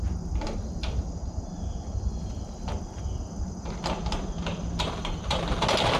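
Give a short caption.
Metal clicks and rattles of a chain-link kennel gate and its latch being worked by hand.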